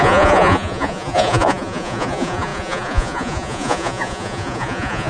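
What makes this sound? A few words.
bird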